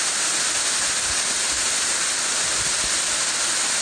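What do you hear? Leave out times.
Waterfall pouring down a rock face and splashing into a pool: a steady hiss of falling water. A few short, low buffets of wind on the microphone break in now and then.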